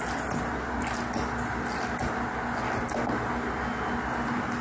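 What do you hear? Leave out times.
A plastic ink bottle being handled while it drains upside down into an Epson L121 printer's ink tank: scattered small plastic clicks and taps.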